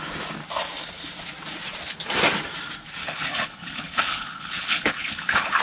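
Rustling, scraping and irregular clicks of handling and movement as a burbot is released down an ice-fishing hole, with a sharp click about four and a half seconds in.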